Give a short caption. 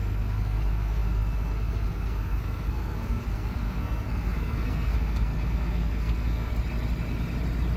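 A truck's engine running steadily under way with road noise, heard from inside the cab.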